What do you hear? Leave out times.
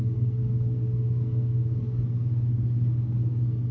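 A steady low hum with a fainter, higher steady tone above it, unchanging throughout.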